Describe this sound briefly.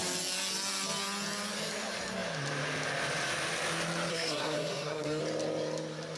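Rally car engine running hard at full throttle on a hill-climb stage.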